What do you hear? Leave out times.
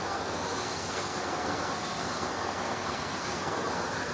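NMBS/SNCB double-deck electric intercity train running past over a level crossing.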